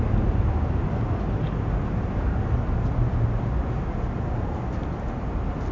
the abuse these beautiful peoples suffered and so many countless others in similar situations as the americas and other places were colonized by the christian terrorists of centuries previous and the current times can not be fathomed in the breadth and width of its brutality and heartlessness. they amd other non white non christian people were forced into slave labor to build disgusting places like this that stand and are celebrated to this day as symbols and realities of the ongoing settler colonialist genocide.
27 June 2018, ~21:00